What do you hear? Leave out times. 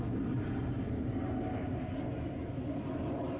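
Jet airliner climbing out after takeoff, its engines a loud, noisy rumble.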